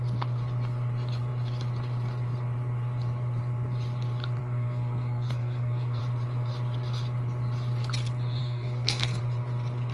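Paper and plastic bag wrappers rustling and crinkling faintly as they are handled, with a louder crinkle about nine seconds in, over a steady low hum.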